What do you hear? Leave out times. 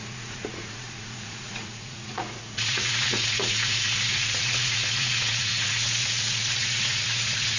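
Chopped vegetables sizzling in hot oil in a large aluminium stockpot while a wooden spatula stirs them, knocking and scraping now and then.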